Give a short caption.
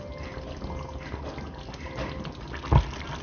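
Rundown sauce with dumplings simmering in a pot, with small repeated bubbling pops.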